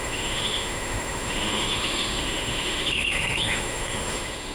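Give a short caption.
Forest wildlife ambience: insects trill with a steady, high, pulsing tone, and short chirping calls repeat several times.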